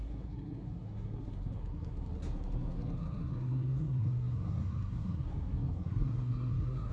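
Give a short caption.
A motor vehicle engine running steadily with a heavy low rumble and road noise, cutting in sharply after a short dropout.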